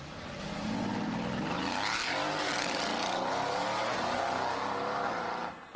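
Straight-piped Mercedes-AMG GT S with modified downpipes accelerating hard, its twin-turbo V8 exhaust loud and rising in pitch. It drops away sharply near the end.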